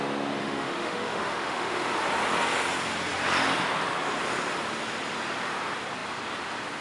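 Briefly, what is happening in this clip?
Steady city street traffic noise.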